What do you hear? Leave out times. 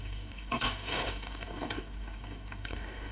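A few sharp knocks of pots and utensils being handled in a kitchen.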